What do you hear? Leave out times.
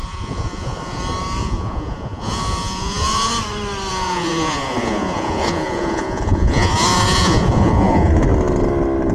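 Two-stroke 29cc reed-valve gas engine of an HPI Baja RC car being driven, revving up and down in repeated throttle bursts with the pitch rising and falling.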